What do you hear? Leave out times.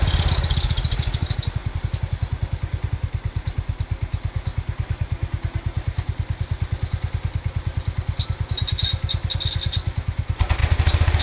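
Cub Cadet 149 garden tractor's single-cylinder Kohler engine running, louder as it works.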